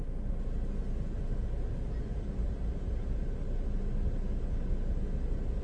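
Steady low rumble inside a car's cabin, as of the car's engine idling.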